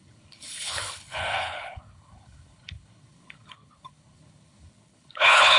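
A person's breathy sighs or exhalations: a softer one in two parts about half a second in, and a louder one near the end, with a few faint clicks in between.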